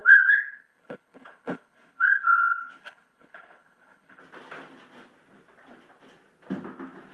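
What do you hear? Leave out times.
African grey parrot whistling: two loud, clear whistled notes.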